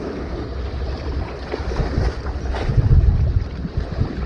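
Wind buffeting the microphone in uneven gusts, heaviest about three seconds in, over small waves lapping at the rocks.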